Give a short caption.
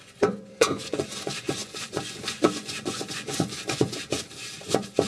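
A hand screwdriver nipping up a self-tapping screw in the sheet-metal back panel of a fan oven.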